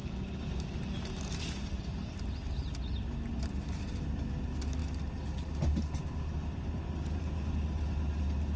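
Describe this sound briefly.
Inside a route bus going downhill on a winding mountain road: a steady low rumble of engine and road noise, with engine tones that rise and fall in pitch.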